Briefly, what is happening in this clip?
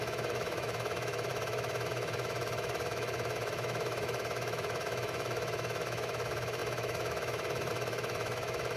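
Film projector running steadily: an even, unbroken mechanical whir from the projector mechanism, with no other sound.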